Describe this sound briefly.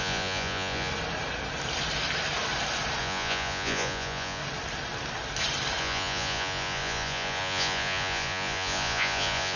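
Battered dried pollack strips deep-frying in a pan of hot oil: a steady sizzling hiss with scattered crackles and pops.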